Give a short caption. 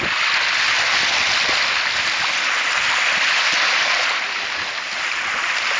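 Small waves of the Sea of Azov breaking and washing up onto a shelly beach.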